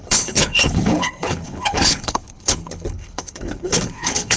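Metal clanking and rattling from a semi-trailer's rear swing-door lock rods and cam latches being handled, a quick irregular run of sharp knocks.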